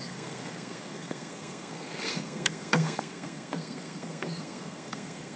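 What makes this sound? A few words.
fishing reel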